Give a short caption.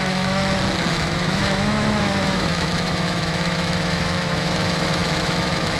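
Drone's electric motors and propellers humming steadily, heard from its onboard camera.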